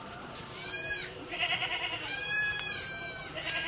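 A run of short, pitched animal calls, one after another, heard faintly in the background.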